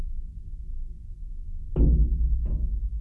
Alausai, Lithuania, heavy rain drops
Geophone on a metalic fragment of window in abandoned building. Rain drops falling...
Utenos apskritis, Lietuva